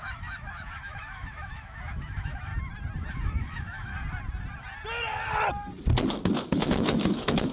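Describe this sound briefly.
A large flock of snow geese calling continuously overhead, a dense chorus of high honks and yelps.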